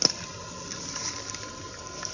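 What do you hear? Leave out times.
Dry leaf litter crackling and rustling as a nine-banded armadillo roots through it.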